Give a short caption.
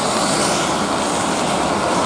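Airbus A350-900's Rolls-Royce Trent XWB turbofan engines running at taxi power.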